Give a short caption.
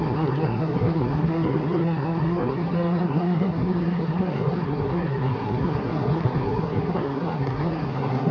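Steady cabin noise inside an airliner on approach.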